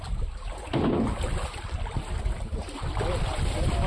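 Outdoor wind rumbling on the microphone, with a single sudden thump about a second in.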